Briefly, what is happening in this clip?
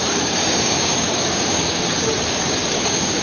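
Large waterfall with a steady, unbroken rushing sound.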